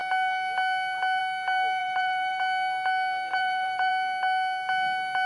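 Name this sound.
crossing bell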